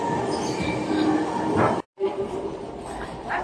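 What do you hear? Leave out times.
Escalator machinery running: a steady mechanical rumble with a faint hum and whine.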